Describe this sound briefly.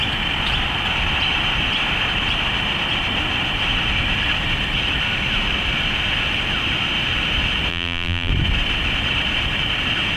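Australian brushturkey foraging in garbage, its beak and feet working through plastic bags and bottles.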